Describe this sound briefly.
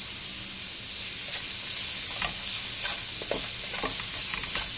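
Chopped onions frying in hot oil in a kadai, a steady sizzle.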